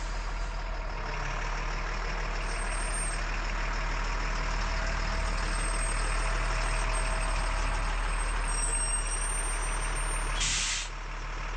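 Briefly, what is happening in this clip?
Diesel engine of a 1998 Stewart & Stevenson M1079 military truck running as the truck pulls up.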